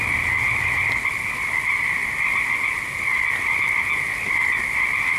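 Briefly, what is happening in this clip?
Frogs croaking in a steady, unbroken chorus of many overlapping calls, fairly high-pitched.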